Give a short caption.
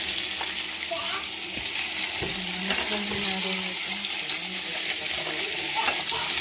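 Raw chicken pieces frying in hot oil in a nonstick frying pan: a steady sizzling hiss, with a few light clicks and knocks as pieces go into the pan.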